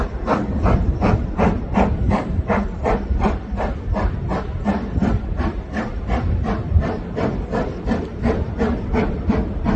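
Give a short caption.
Ivatt Class 2MT 2-6-2 tank locomotive No 41241 working a train.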